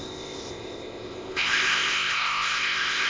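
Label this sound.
buffing wheel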